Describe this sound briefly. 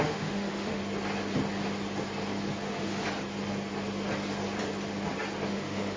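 Kitchen knife cutting raw meat on a wooden cutting board: scattered knocks and taps of the blade and meat on the board.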